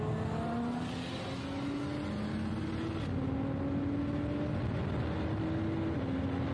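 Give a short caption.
Nissan GT-R's twin-turbo V6, heard from inside the cabin, pulling hard under full acceleration.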